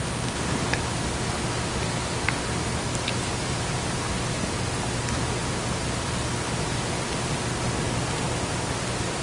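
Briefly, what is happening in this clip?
Steady hiss with a faint low hum.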